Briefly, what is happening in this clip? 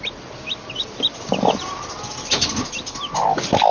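Broody mother hen with newborn chicks giving harsh clucks and a long drawn call, defending the nest, while the chicks peep in short high chirps. A few sharp knocks break in.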